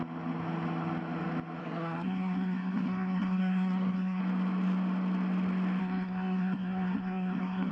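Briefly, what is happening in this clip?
Small boat's electric motor running under way, a steady whine over a rushing hiss.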